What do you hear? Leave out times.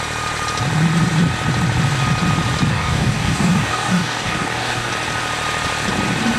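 Siromer 204S compact tractor's diesel engine running under load while pulling a plough, heard from a distance.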